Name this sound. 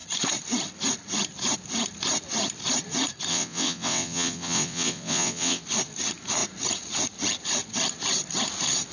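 hand saw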